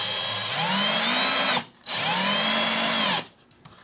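Power drill driving a small screw through a bottle cap into a hardwood handle, in two runs of the trigger: a steady motor whine that stops just before two seconds in, a short pause, then a second run that ends about three and a half seconds in. The motor pitch climbs and then drops as each run ends.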